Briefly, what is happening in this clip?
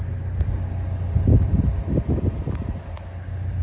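Caterpillar 320 excavator's diesel engine idling steadily, with wind buffeting the microphone in gusts.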